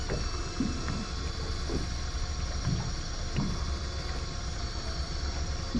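A fishing boat at sea, with a steady low engine hum and a scatter of irregular dull knocks.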